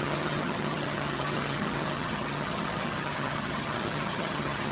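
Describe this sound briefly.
Lakewood Model 223 box fan running steadily on high speed: a constant motor hum under a rush of moving air.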